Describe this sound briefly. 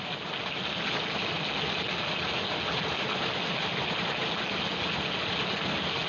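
Steady hiss of rushing water, even and unbroken, with no distinct splashes or knocks.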